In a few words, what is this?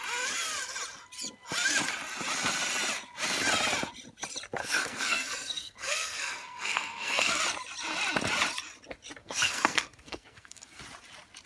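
RC car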